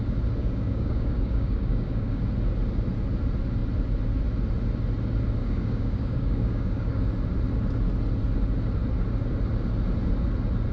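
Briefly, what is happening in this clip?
Car driving at a steady speed: a constant low rumble of engine and tyre noise with no revving.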